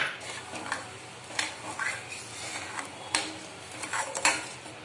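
Steel ladle stirring sugar and water in a steel kadai, scraping the pan and knocking against it every second or so, as the sugar dissolves for sugar syrup.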